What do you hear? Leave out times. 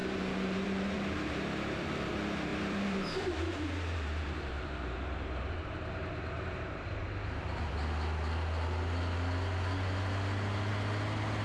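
Turbocharged pulling-tractor engine running under load on a dynamometer.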